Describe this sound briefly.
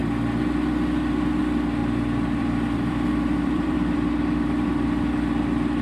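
Bobcat 418 mini excavator's diesel engine running steadily as the boom and bucket are worked.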